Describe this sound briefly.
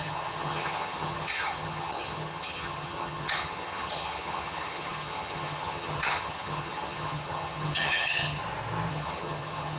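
Okra sizzling as it stir-fries in hot oil in a wok.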